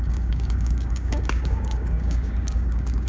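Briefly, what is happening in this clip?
Brush burn pile of branches burning, crackling with irregular sharp pops and snaps, a few louder than the rest, over a steady low rumble.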